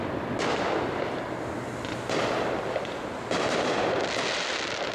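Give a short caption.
Aerial fireworks shells bursting one after another.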